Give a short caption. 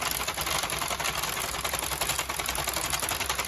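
48-pin Sentro knitting machine being hand-cranked, its plastic needles clattering rapidly as they ride round the cam track.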